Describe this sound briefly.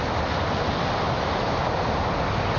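Azov Sea surf: small waves breaking and washing up a beach of shells in a steady, continuous wash, with wind on the microphone.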